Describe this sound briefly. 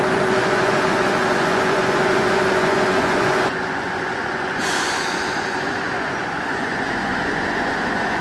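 Ise Railway Ise III-type diesel railcar idling at a standstill: a steady engine drone with a constant hum.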